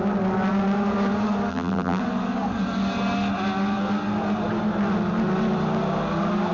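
Engines of several sedan race cars passing through a slow corner one after another, their revs gliding up and down as they go through the gears.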